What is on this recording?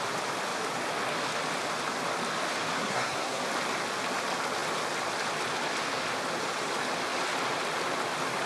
Soundscapes > Nature
Field recording taken at a small, quiet mountain waterfall. The gentle sound of the water and, in the background, the sounds of nature. Recorded with Tascam DR-05